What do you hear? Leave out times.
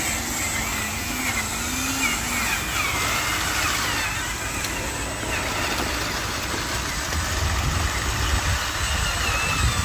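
Radio-controlled model dump truck and bulldozer running, a motor hum that wavers in pitch with the throttle.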